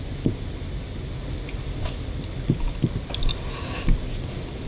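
Soft, irregular knocks and clicks, about one a second, from hand-drawing letters on a computer, with a short run of sharper clicks about three seconds in, over a faint steady hum.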